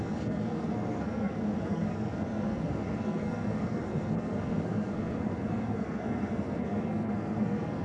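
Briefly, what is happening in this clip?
Steady, unchanging rumble of an idling vehicle, with a low hum.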